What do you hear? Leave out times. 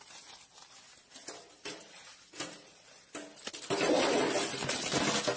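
A man chewing a mouthful crammed with dry biscuits, with faint crunching.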